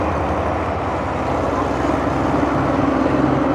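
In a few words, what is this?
tractor engine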